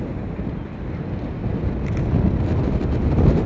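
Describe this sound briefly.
Wind on the microphone, a low, uneven rumble that slowly grows louder.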